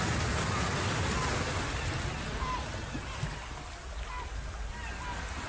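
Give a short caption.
Sea wind blowing over a beach, with surf breaking on the shore.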